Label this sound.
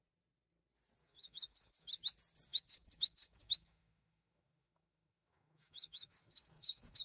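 tit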